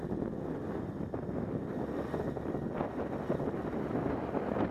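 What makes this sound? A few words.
motorcycle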